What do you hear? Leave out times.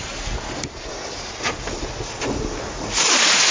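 Two small glitter rockets firing.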